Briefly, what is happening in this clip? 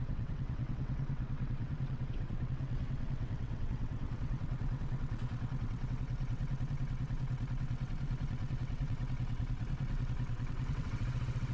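2022 Kawasaki Ninja 650's parallel-twin engine idling steadily with the bike at a standstill.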